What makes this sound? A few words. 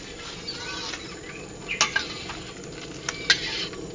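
wok sizzle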